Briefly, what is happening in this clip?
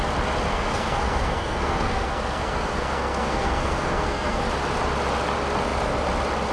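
Bulldozer's diesel engine running steadily.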